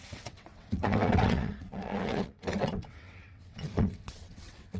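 Handling noises while getting set to drain engine oil: a rustling scrape lasting about a second and a half, then a few short knocks and clicks as things are moved and set down.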